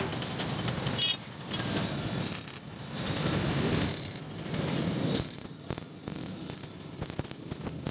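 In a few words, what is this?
arc welding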